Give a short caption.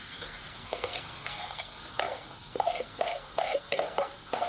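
Raw rice being stir-fried with garlic in hot oil.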